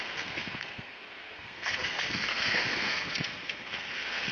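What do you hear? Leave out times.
Water splashing as a hooked fish thrashes in a landing net at the surface, in spells.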